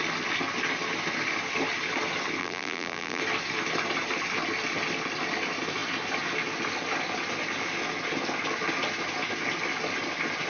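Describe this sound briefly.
Steady rush of running water.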